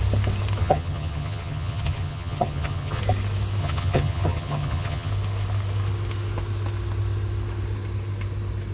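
Chopped red onions sizzling in hot oil, stirred with a wooden spoon, with scattered sharp pops and clicks mostly in the first half. A steady low hum runs underneath.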